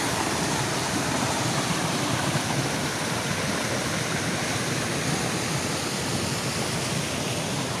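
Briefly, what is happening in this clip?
Small waterfall rushing steadily over granite boulders and splashing into a rock pool.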